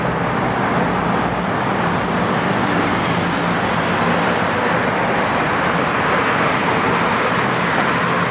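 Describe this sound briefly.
Steady road traffic on a busy multi-lane road: cars passing close by in a continuous wash of engine and tyre noise, with no sudden events.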